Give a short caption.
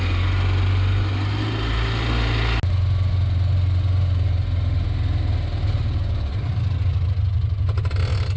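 Side-by-side utility vehicle's engine running as it is driven along a trail, heard close from a camera mounted on the vehicle: a steady low drone that shifts in pitch a couple of times.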